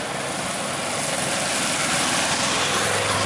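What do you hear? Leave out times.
A bunch of road-racing bicycles rides close past.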